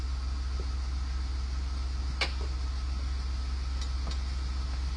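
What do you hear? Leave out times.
Rail crane's engine running with a steady low drone as the crane moves slowly along the track.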